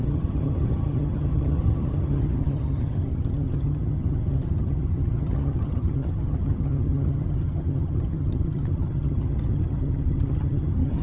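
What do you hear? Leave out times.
Ikarus C42 light aircraft's engine and propeller running steadily at low power while the aircraft lines up and holds before take-off, heard through the cockpit intercom.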